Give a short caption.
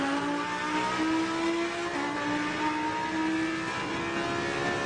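Onboard sound of a Lamborghini Huracán Super Trofeo's V10 accelerating hard at full throttle, its pitch climbing through each gear and dropping at two upshifts.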